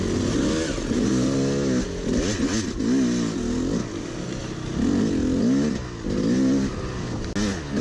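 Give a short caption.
Yamaha dirt bike engine being ridden hard along a trail, its pitch repeatedly rising and falling as the throttle opens and closes through the corners.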